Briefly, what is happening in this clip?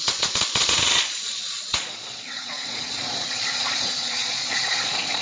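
CNC plasma torch piercing and cutting steel plate: a sudden, crackling burst as the arc pierces and throws sparks.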